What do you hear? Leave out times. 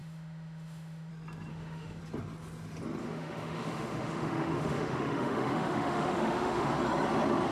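Heavy diesel work-truck engine running steadily.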